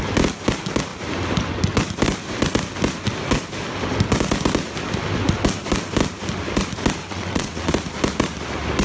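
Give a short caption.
Fireworks going off in quick succession.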